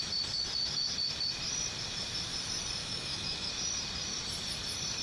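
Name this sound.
insects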